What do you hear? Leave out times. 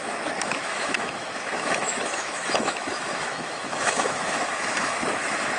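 Water sloshing and splashing steadily around several horses' legs as they wade through a river, with occasional sharper splashes.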